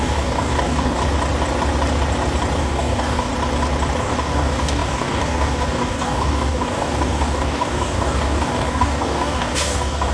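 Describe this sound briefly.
Diesel truck engine idling steadily.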